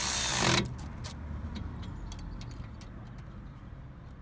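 A Milwaukee Fuel cordless ratchet runs as it drives a brake caliper bolt back in, then stops under a second in. After that come scattered light metallic clicks as the tool and socket are handled.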